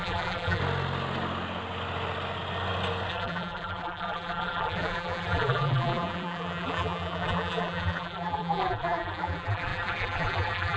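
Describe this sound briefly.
HMT tractor's diesel engine running steadily as it drives in circles over spread rice straw to thresh it.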